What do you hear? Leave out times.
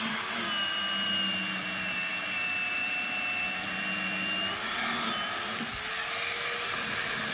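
Corded electric chainsaw running and cutting through a log, its motor whine sagging in pitch again and again as the chain is loaded in the wood and picking back up between cuts.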